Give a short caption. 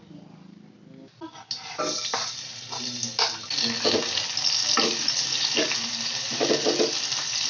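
Kitchen work at the sink and stove: a steel bowl clattering under the running tap.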